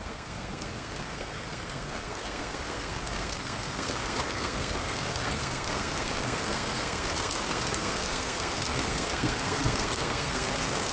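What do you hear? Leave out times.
Steady rain of a thunderstorm.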